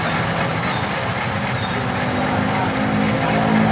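KAI CC 201 diesel-electric locomotive's V12 diesel engine idling steadily. Its low hum swells louder toward the end.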